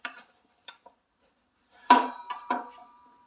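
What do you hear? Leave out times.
Clicks, knocks and plastic clatter as the clear plastic lower blade guard and its return spring are worked back onto a Makita LS1013 sliding compound miter saw's blade housing.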